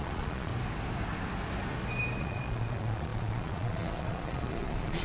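Steady street ambience over a car park, picked up by a phone's microphone: a low hum of distant traffic, with a brief faint high beep about two seconds in.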